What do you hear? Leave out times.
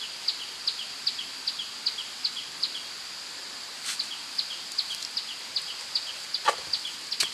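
Handheld butane torch on a small gas canister.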